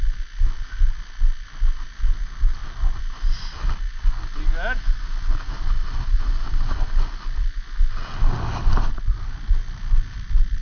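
Skis sliding and scraping over snow, with a low buffeting of wind on the microphone. There is a louder, longer scrape of snow about eight to nine seconds in.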